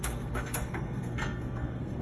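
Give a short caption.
A cat moving inside the stainless steel drum of a front-loading washing machine: irregular knocks and clicks over a steady low hum.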